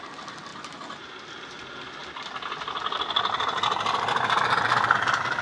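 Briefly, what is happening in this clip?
Class 50 diesel engine sound from a model locomotive's DCC sound decoder, playing through a small EM1 speaker and bass speaker as the model runs.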